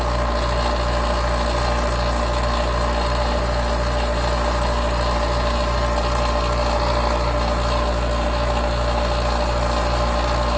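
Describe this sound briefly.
Elitech SVP-7 two-stage, 7 CFM, 3/4 HP HVAC vacuum pump running steadily with its inlet capped and the pump isolated: an even motor-and-pump hum with a regular pulse. It is pulling down to about 50 microns, the quick pull-down that shows the pump is in good order.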